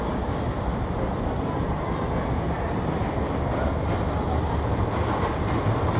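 Steady rumbling background noise of a subway station heard from a descending escalator, growing a little louder toward the end.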